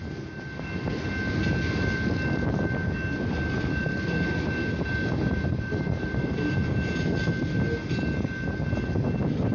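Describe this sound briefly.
Loaded covered hopper cars of a freight train rolling past at a grade crossing, the wheels rumbling and clicking steadily over the rails. A steady high-pitched tone rings over the train noise.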